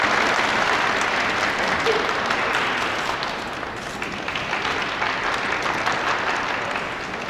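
Audience applause, dying down gradually.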